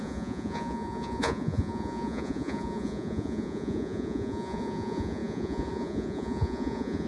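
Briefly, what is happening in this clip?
Bobcat E26 mini excavator's diesel engine running steadily under hydraulic load while the machine works.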